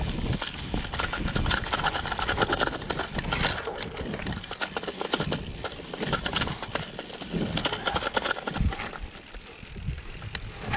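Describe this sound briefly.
Mountain bike being ridden along a dirt trail: a steady rush of tyre and wind noise with frequent clatter and rattles from the bike over rough ground.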